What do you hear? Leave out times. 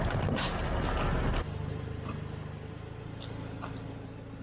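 Car tyre rolling slowly over concrete onto a row of gummy vitamins.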